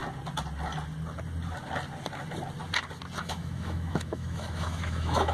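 Pages of a glossy paper catalogue being flipped and handled: rustling with many small crackles and ticks, over a low steady hum.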